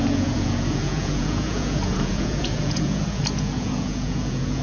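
A steady low mechanical hum, like a motor running, over a constant background hiss, with a few faint short ticks.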